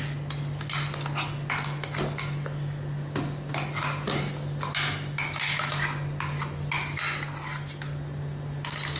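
A spatula scraping and tapping mango puree out of a plastic jar into a bowl, giving irregular clicks and scrapes of spatula on plastic, over a steady low hum.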